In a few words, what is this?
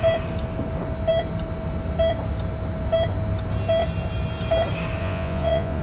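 heart monitor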